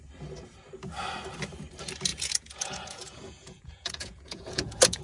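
Irregular small clicks, rattles and knocks of fishing pliers working at the hook in a snakehead's mouth, with the fish shifting against the boat floor. A sharper knock comes about four and a half seconds in.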